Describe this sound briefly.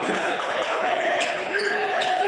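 Live futsal play in an echoing sports hall: many short squeaks of indoor shoes on the court floor, the ball being kicked and bouncing, and players calling out.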